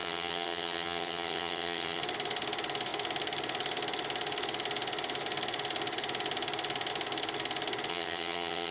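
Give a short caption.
Film projector running: a steady, unbroken mechanical rattle and whir from the projector's film-advance mechanism, with no other sound over it.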